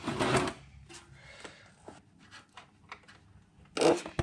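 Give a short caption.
Ratchet and hand work undoing an engine's sump plug.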